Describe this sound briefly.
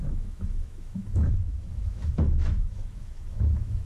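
Several knocks and clunks over low, uneven rumbling as a heavy Mercury 50 hp outboard motor is handled and tilted on its wooden stand.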